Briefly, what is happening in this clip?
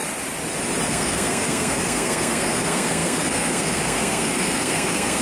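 Rushing white water of a river cascading over rock slabs, a steady rush of water.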